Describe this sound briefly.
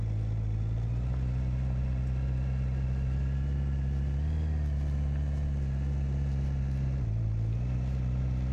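Honda CB650R's inline-four engine running at low speed while riding slowly up a steep road. Its pitch drops and rises a few times.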